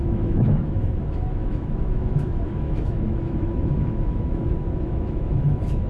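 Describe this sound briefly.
Interior running noise of a Chongqing Line 3 rubber-tyred straddle-beam monorail train in motion.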